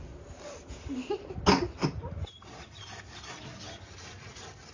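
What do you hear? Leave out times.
Handling noise: the phone rubbing and knocking against bedding.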